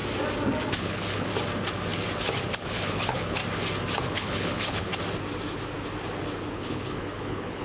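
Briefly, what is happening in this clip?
Hands in thin plastic gloves kneading dough in a steel bowl: crinkling plastic and rubbing, with small knocks against the bowl, over a steady low machine hum.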